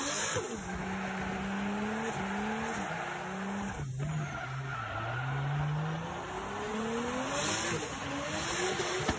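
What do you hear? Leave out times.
Drift car engine revving up and down again and again, with tyre squeal as the car slides.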